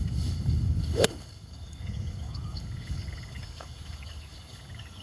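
A golf hybrid swung through, with one sharp whip-like crack as the club head strikes at the bottom of the swing, about a second in. Birds chirp faintly afterwards.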